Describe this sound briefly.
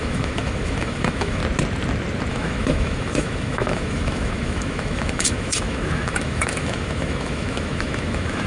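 Hand-held stones knocked together.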